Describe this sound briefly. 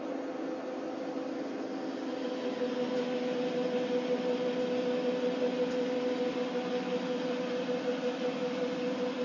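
Metal lathe running under power feed with a steady whine, a left-hand tool turning the outside of a metal tube held in a tailstock chuck.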